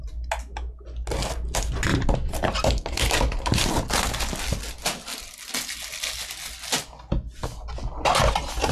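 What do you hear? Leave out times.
Hands tearing open and crinkling the plastic wrapper of a Bowman Chrome trading-card pack: irregular spurts of crackling and rustling.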